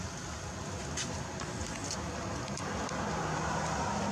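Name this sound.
vehicle engine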